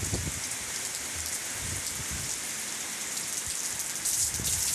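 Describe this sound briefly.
Steady rain falling on concrete and open ground, a constant hiss of drops.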